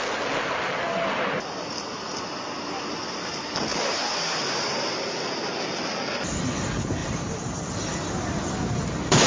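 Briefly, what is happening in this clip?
Fighter jets making low, fast passes: loud jet engine noise in several separate stretches, cut abruptly from one to the next.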